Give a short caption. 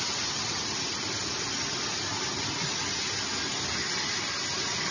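Steady hiss of a hot melt adhesive film extrusion and winding line running.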